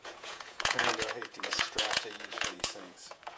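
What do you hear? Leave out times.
Clear plastic blister packaging crinkling and crackling in irregular bursts, with many sharp clicks, as it is handled and the plastic straps holding the action figure inside are cut.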